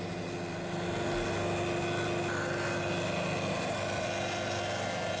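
Table-mounted router running at a steady high speed while a wooden leg post is fed past a roundover bit, rounding over its edges.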